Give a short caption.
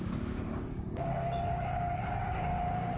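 Motorbike ridden along a road at speed: the engine runs steadily under wind and road noise.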